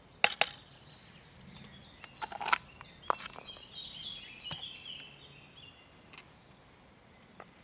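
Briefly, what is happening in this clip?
Birds chirping over scattered sharp clicks and clinks, with a quick run of loud clicks late on.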